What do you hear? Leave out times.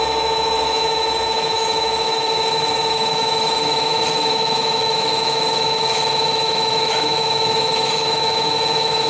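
Steady electrical whine and hum from a Lenze SMVector frequency inverter running under test after repair, several fixed tones held without change. A few faint clicks come in along the way.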